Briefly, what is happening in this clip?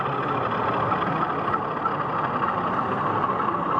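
Steady engine-like drone from a model diesel locomotive running slowly along the layout.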